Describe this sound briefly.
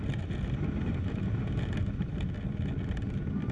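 Cabin noise of a Boeing 737-700 with CFM56-7B engines landing: steady engine and airflow noise on final approach.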